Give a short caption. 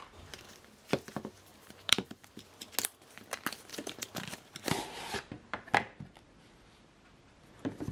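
An eyeshadow palette's packaging being unboxed by hand: stiff cardboard and printed cards rustling and scraping as they are moved, with scattered sharp taps and clicks.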